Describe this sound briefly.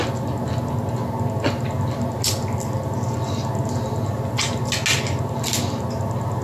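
Close-up mouth sounds of a person eating a fried chicken wing: scattered wet clicks and smacks of chewing and picking at the meat.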